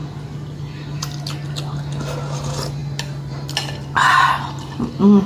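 Mouth-close eating of an iced dessert: soft chewing and faint clicks of a metal spoon against ice and a glass bowl, with a louder half-second slurp a little after four seconds in.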